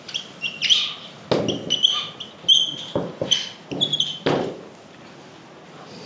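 Dry-erase marker squeaking and tapping on a whiteboard as words and a formula are written: a string of short high squeaks with a few sharp taps, stopping about a second before the end.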